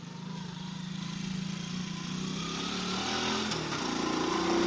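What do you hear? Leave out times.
Small quad bike engine revving up and down as it pulls away, its pitch rising and falling with the throttle.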